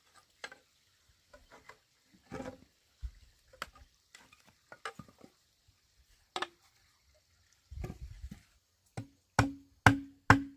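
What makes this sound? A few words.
hammer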